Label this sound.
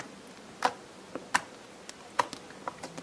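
slime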